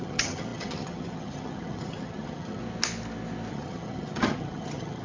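Scissors snipping a black insulating sheet: three short, sharp clicks about a half, three and four and a half seconds in, over a steady hum.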